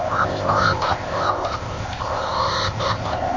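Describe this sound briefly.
A flock of chickens clucking and calling.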